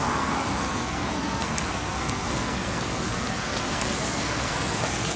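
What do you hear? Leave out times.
Steady outdoor city ambience: a constant, even wash of distant noise, with a few faint clicks.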